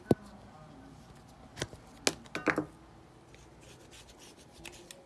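Handling noise from a phone being gripped and moved close to its microphone: a few sharp knocks and rubs, two at the very start and a cluster around two to three seconds in.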